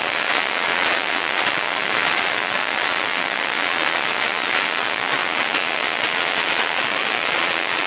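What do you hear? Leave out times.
Steady rain falling, an even hiss with no breaks.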